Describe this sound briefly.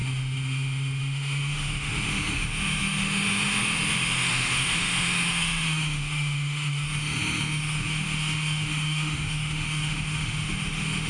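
Dodge Neon's four-cylinder engine pulling at speed on track, its pitch climbing and falling with gear changes, over steady wind and road noise.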